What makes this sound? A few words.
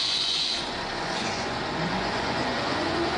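bus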